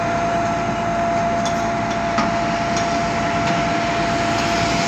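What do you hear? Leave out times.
Concrete pump truck running, its hydraulics whining steadily as the boom is folded.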